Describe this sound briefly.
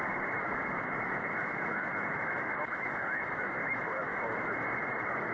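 Weak single-sideband voice of a ham operator on the 160-metre band, received on an SDRplay RSPduo and nearly buried in steady hiss and static.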